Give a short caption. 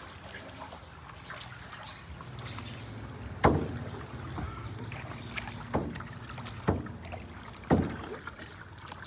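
Kayak paddling.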